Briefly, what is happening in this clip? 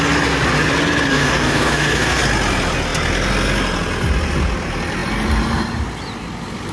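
Toyota Fortuner's diesel engine working under load as the SUV climbs a sandy dune track in four-wheel drive.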